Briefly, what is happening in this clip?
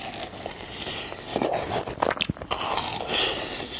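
Biting into and chewing deep-fried cheese balls with a crisp breaded crust, close to the microphone.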